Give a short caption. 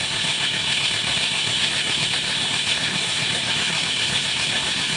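Ford Ranger PX3's 3.2-litre five-cylinder turbo diesel idling steadily, heard close up from the open engine bay.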